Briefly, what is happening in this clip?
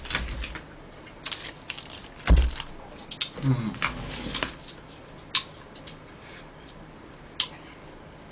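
Eating sounds: chopsticks clicking and tapping against a bowl and dishes, with mouth sounds of chewing.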